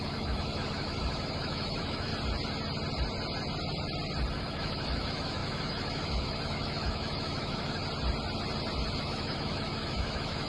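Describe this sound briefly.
School bus engine idling steadily, with a constant hiss over a low hum.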